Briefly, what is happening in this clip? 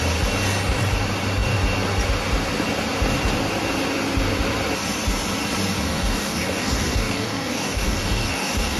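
Table saw running and cutting through a glued-up panel of mixed hardwood strips as it is fed slowly past the blade, a steady dense sawing noise.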